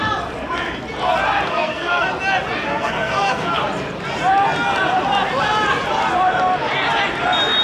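Several indistinct voices of players and a small crowd talking and calling out over one another at a football ground.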